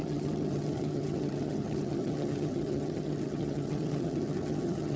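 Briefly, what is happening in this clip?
A small motorboat's engine running steadily under way, heard from on board.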